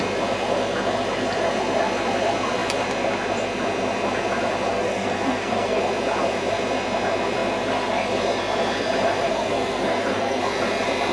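Steady hum and hiss with a faint mains-hum tone underneath, unchanging throughout.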